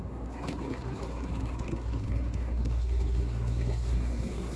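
Water running and spraying over a car during washing, with a low steady motor hum that comes in about one and a half seconds in.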